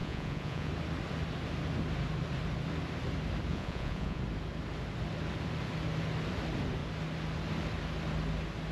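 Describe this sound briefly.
Ferry's propeller wash churning in the wake behind the stern, over a steady low engine drone and wind buffeting the microphone.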